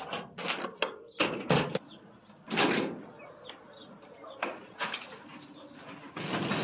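Keys and a padlock clicking against a metal hasp, then a large sheet-metal door rattling and scraping as it is hauled open, loudest about three seconds in and again near the end.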